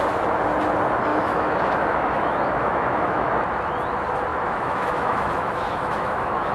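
Steady rumble of distant motorway traffic, with a few faint bird chirps over it.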